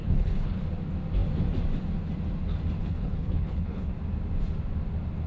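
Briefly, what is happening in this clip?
A KiHa 54 diesel railcar pulling away and accelerating, heard from inside the car.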